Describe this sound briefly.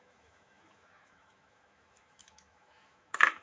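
A few sharp metal clicks and taps as a small chrome quick-connector air fitting is handled and fitted to an airbrush.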